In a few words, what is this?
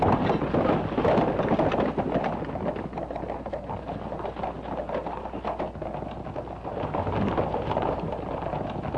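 horse hooves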